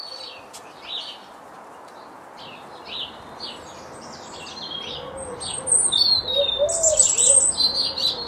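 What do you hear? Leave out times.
Garden birdsong: several small birds chirping and singing in short, overlapping phrases, louder in patches.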